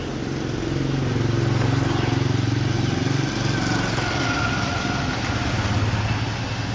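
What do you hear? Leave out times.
Motor vehicles driving past.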